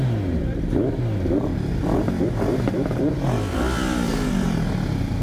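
Motorcycle engines running together and being revved, their pitch repeatedly rising and falling in overlapping sweeps.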